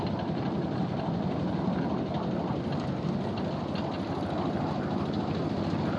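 A 7¼-inch gauge miniature train running along its track, heard from a riding car: a steady rolling noise of wheels on the rails with many small clicks.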